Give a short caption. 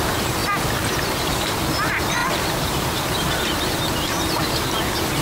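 A horse whinnying over faint outdoor ambience, with scattered light clicks.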